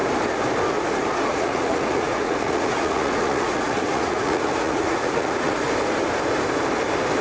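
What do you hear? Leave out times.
Hot-air balloon propane burner firing in one long continuous blast, a steady roar without a break, as the balloon is hot-inflated and the basket swings upright.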